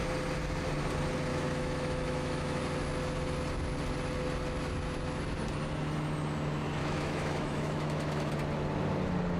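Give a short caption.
Heavy diesel engines of an excavator and an off-road trial truck running steadily.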